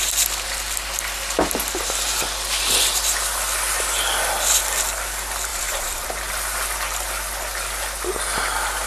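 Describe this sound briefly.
Onions and ground spices frying in oil in a wok: a steady sizzle.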